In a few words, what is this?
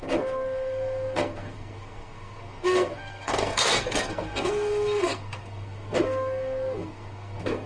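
reverse vending machine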